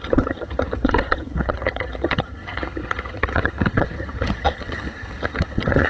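Handling noise from an SJCam action camera: irregular knocks, clicks and rubbing on its body as it is held and moved, dying away near the end.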